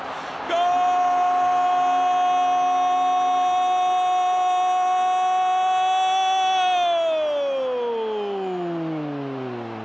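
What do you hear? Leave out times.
A football commentator's long drawn-out goal shout.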